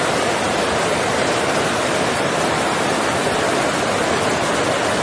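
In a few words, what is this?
noise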